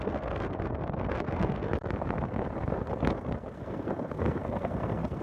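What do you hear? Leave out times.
Strong blizzard wind blasting on the microphone, with a Case IH tractor's diesel engine running underneath.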